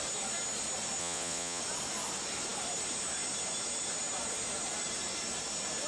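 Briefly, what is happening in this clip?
Steady loud roar of a steel foundry's melting shop.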